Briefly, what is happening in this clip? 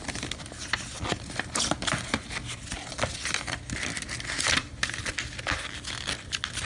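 Handling a plastic DVD case and its paper inserts: a few sharp plastic clicks and knocks.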